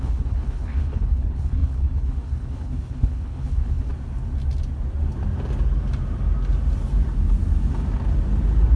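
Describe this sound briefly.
Car engine and tyre rumble heard from inside the cabin of an automatic car being driven.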